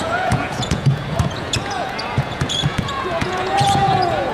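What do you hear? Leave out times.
Arena sound of a basketball game in play: a ball dribbling and sneakers squeaking on a hardwood court over crowd noise.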